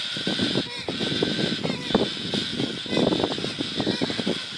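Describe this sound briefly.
A small flock of galahs (rose-breasted cockatoos) squawking.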